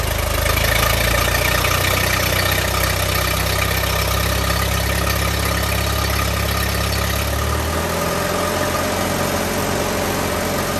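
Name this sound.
tractor engine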